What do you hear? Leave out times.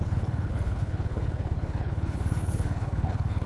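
Motorbike engine running at a steady cruising note while riding, with road and wind noise.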